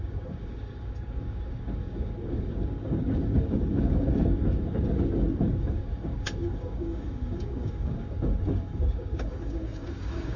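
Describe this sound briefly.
Sunrise Express sleeper train, a 285 series electric train, pulling into the station, heard from inside its compartment. A steady low rumble of wheels on rail.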